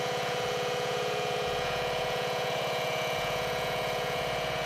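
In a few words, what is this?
lawn mower engine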